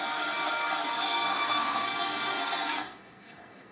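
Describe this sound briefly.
Five-axis CNC machine's axis drive, with Trespa gears, whining steadily as its carriage travels along the ball-screw rail.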